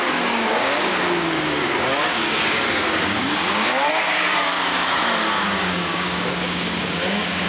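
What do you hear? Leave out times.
BMW E30 car engines revving.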